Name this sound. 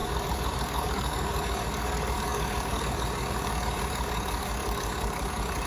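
threshing machine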